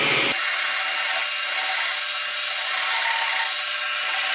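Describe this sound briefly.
A knock as wooden boards are handled.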